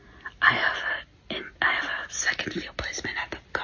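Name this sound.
whisper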